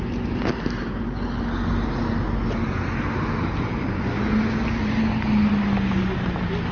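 Road traffic going by: steady car noise, with a vehicle's tone rising into prominence and dropping slightly in pitch as it passes near the end. A single sharp click about half a second in.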